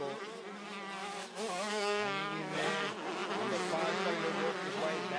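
Several 125cc two-stroke motocross bike engines running at high revs, their pitch rising and falling with the throttle as the bikes race through a corner.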